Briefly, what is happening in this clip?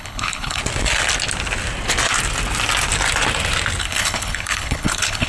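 Irregular crunching and crackling of footsteps on a loose pebble path.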